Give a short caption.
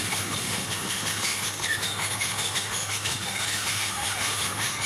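Heavy diesel earthmoving machinery at work: an engine running steadily with a low hum under dense, continuous clattering and rattling, typical of steel crawler tracks and gravel.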